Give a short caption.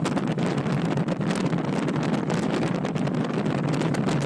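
Wind rushing over the microphone of a camera mounted on a touring motorcycle at road speed, over the steady run of the bike's engine cruising without gear changes or revving.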